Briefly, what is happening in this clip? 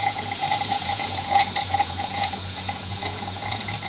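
Cotswold Heritage Perseus model steam engine running steadily: a continuous hissing rush of steam with an even running tone underneath.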